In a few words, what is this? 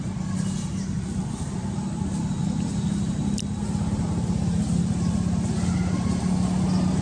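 vehicle engine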